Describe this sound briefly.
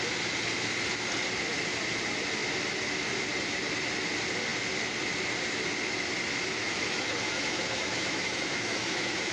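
Compressed-air borewell drilling rig running steadily while boring, with air blowing the cuttings up out of the hole as dust. The noise is loud and unchanging, with a steady high whine over it.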